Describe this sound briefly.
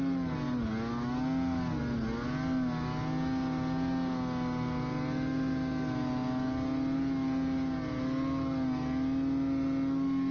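Snowmobile engine under hard throttle in deep powder, its pitch rising and falling again and again as the rider throttles on and off.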